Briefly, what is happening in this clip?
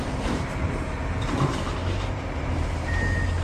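Diesel engine of a John Deere wheel loader running under load as it carries a combine head to a flatbed trailer.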